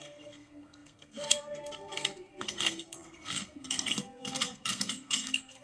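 Light, irregular clicks and metallic taps of chrome flush-valve parts being handled and fitted together by gloved hands, the tailpiece tube knocking against the valve body.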